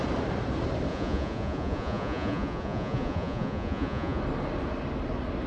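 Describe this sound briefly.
Airbus A321-211 jet engines (CFM56-5B turbofans) at takeoff thrust during the takeoff roll: a steady, dense jet noise that slowly fades as the aircraft accelerates away down the runway.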